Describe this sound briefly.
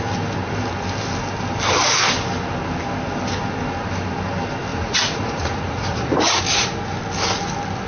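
Adhesive tape pulled off its roll in short ripping strokes.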